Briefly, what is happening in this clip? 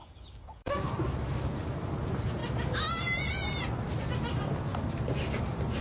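Chicks peeping softly and repeatedly beside a white silkie hen.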